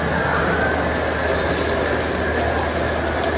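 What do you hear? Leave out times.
Model train running along its track close by, a steady rolling rumble with a low hum underneath.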